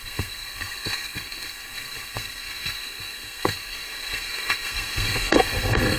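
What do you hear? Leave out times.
Shallow seawater lapping and sloshing at the water's edge, with scattered small splashes.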